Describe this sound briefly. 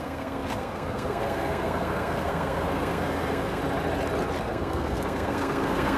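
DAF XF106 tractor unit's PACCAR MX-13 six-cylinder diesel idling steadily.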